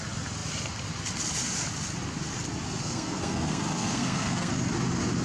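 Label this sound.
ambient noise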